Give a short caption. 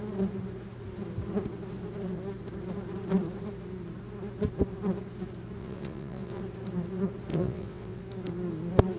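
Many wasps buzzing close around a GoPro, a continuous low hum, with sharp taps scattered throughout as wasps strike the camera housing.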